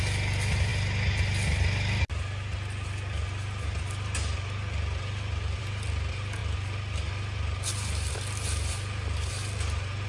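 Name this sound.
carrier engine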